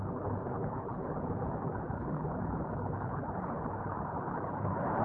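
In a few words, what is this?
helicopter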